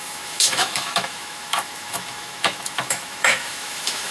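Scattered, irregular light clicks and taps, about eight over five seconds with the sharpest near three and a half seconds in, from hands working the switch and leads as a home-built front-panel computer is switched on.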